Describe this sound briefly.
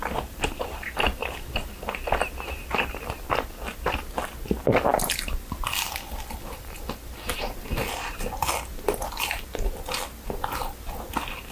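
Close-miked eating of fried churros: crisp crunching bites and chewing, a steady stream of irregular small crackles.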